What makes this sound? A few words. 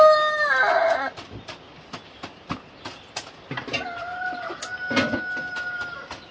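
rooster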